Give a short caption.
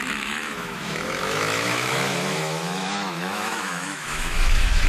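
Several motocross bike engines revving up and down, their pitch rising and falling in waves, in abruptly spliced segments.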